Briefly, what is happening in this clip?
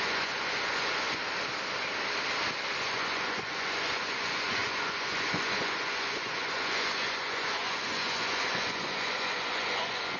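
Fishing boat under way at speed: a steady rush of wake water and wind on the microphone over the drone of the boat's engine.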